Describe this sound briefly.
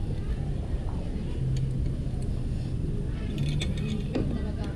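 Metal clinks and rattles of a spark plug socket and extension being worked on a Honda ADV150 scooter's spark plug: irregular small clicks scattered throughout, over a low steady hum.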